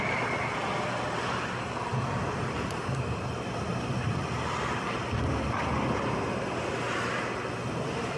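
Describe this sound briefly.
Ice hockey game ambience in an indoor rink.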